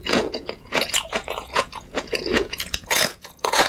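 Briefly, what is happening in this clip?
Close-miked mouth sounds of a person eating jjapaguri black-bean noodles: wet chewing smacks and clicks run throughout.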